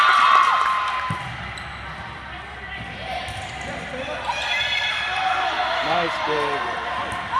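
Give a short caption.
Indoor volleyball play: sneakers squeaking on the sport court in short chirps and the ball being struck, under players' and spectators' calls and shouts.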